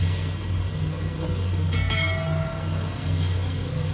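A metal ladle strikes a large metal cooking pot about halfway through, ringing for about a second over a steady low kitchen hum.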